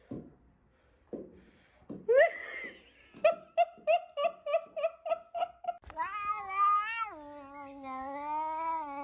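Cats crying: a rising meow a little over one and a half seconds in, then a quick run of short repeated cries, about four a second. Near the end of that run another cat starts a long, wavering yowl that lasts for the final few seconds.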